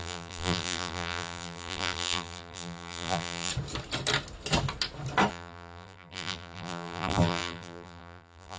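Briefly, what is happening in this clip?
Ferrets clambering over a desk of art supplies, claws tapping and scrabbling on metal paint and pencil tins and knocking small items about: irregular clicks and light rattles.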